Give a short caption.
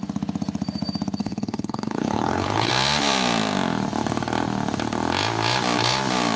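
Modified 200 cc motorcycle engine running loud.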